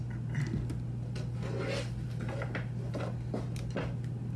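A deck of cards being picked up and handled on a wooden tabletop: light sliding and rustling of the cards, with two sharp knocks, about half a second in and again about four seconds in, over a steady low hum.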